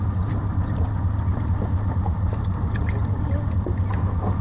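Boat engine idling: a steady low rumble, with a few faint clicks near the end.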